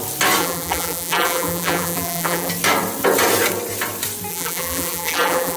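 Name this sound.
griddle spatula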